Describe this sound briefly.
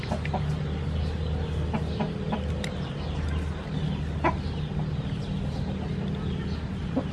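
Chickens clucking on and off, in short scattered calls.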